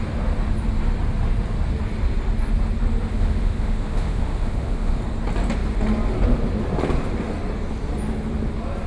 Hualien Station, Taiwan - Walking in the station
From the station hall, Walking through the underground passage, To the station platform, Zoom H4n + Soundman OKM II
Hualian City, Hualien County, Taiwan, 15 January